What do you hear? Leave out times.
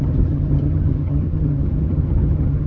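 Steady engine and road rumble heard inside the cabin of a small van driving along a highway.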